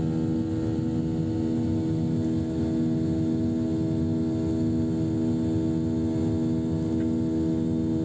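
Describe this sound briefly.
Airliner cabin noise during the climb after takeoff: the turbofan engines' steady drone, a rushing noise with several steady hum tones, heard from inside the cabin.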